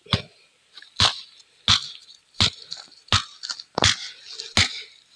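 A series of short, sharp clicks or knocks, evenly spaced at about three every two seconds, with near silence between them.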